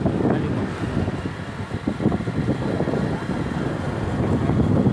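Wind buffeting the microphone of a phone held by a passenger on a moving motorcycle: a loud, gusty rumble with motorcycle and road noise underneath.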